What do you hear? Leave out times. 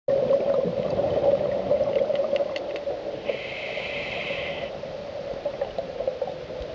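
Underwater sound heard through a compact camera's housing on a scuba dive: a steady muffled rushing.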